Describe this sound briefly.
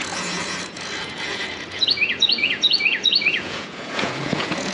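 Pflueger President 30 spinning reel being cranked as line is retrieved, its gears running.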